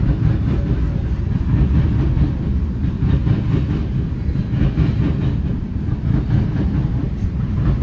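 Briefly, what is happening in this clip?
Tank cars of a freight oil train rolling past: a steady rumble with repeated clicks of the wheels passing over rail joints.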